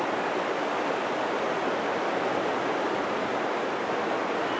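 River water rushing over shallow rapids and rocks: a steady, even rush with no breaks.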